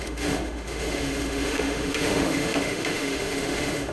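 Bruce R2 direct-drive computerized lockstitch industrial sewing machine running steadily as it stitches a seam, with a few sharp clicks, stopping just before the end.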